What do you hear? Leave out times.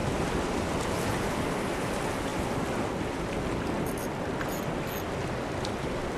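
Steady rushing wash of sea surf on rocks.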